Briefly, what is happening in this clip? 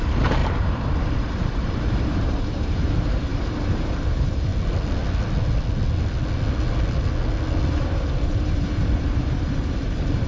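Heavy wind rumble on the microphone of a camera moving fast along an asphalt road, mixed with road noise.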